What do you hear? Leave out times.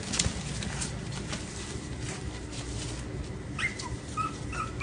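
Four-week-old Cavalier King Charles Spaniel puppies playing: quiet scuffling and scratching of small paws.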